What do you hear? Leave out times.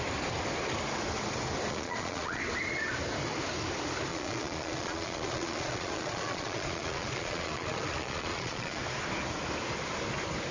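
Shallow stream running over rocks: a steady rush of flowing water.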